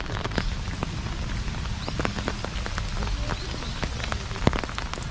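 Steady rain falling on an umbrella held just overhead, with many separate drops ticking sharply against the fabric over an even hiss.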